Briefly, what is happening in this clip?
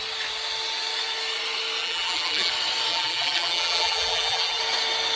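Power hedge trimmer running with a steady high whine while cutting back a bush.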